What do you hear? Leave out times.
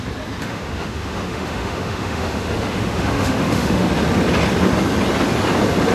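R68A subway train pulling out of the station, wheels clicking over the rail joints with a light squeal, growing louder as it gathers speed and passes.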